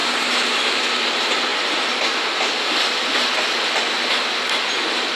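Wheels of 14 series passenger coaches rolling slowly over station trackwork, clicking irregularly over rail joints and points as the train departs.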